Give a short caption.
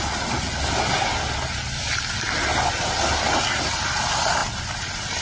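Water spraying hard from a broken pipe: a steady hiss of the jet with the splash of water falling on the wet ground, swelling and easing slightly as the elephant moves through it.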